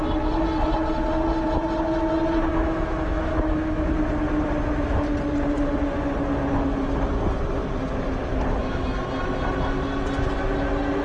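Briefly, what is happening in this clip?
Electric bike hub motor whining steadily under power over a low rumble of wind and tyres.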